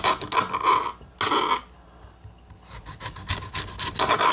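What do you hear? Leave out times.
Kitchen knife sawing through a raw sweet potato on a glass cutting board, slicing it into thick rounds.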